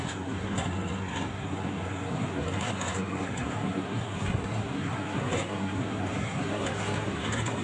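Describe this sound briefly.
Truck engine running and road noise heard from inside the cab while driving, steady throughout.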